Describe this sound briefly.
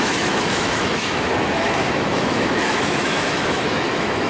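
Freight train's covered hopper cars rolling past close by: a steady rumble of steel wheels on the rails with clickety-clack over the rail joints.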